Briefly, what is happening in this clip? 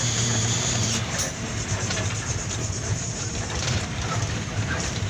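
Mitsubishi Fuso 6x4 dump truck's diesel engine running under way, heard from inside the cab, with the cab and body rattling and knocking over a rough gravel road.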